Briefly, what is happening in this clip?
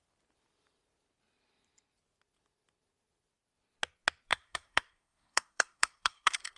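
FoxEdge Atrax knife splitting small dry sticks for kindling.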